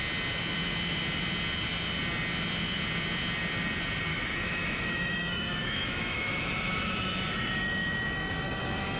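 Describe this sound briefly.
IAME KA100 two-stroke kart engine running hard at high revs.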